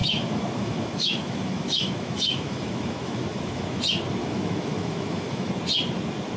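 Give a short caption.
House sparrow cheeping.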